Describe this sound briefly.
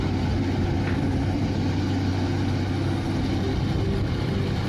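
Piston engine and propeller of a single-engine high-wing light plane running at takeoff power through its takeoff roll and lift-off.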